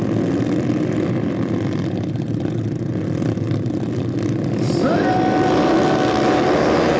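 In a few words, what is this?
motorcycle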